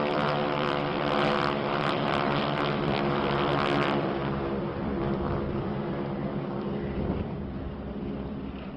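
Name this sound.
propeller aircraft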